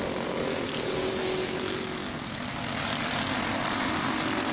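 Several small 120 cc kids' racing snowmobile engines running together at high revs, a steady buzz that dips briefly about halfway through and then builds again.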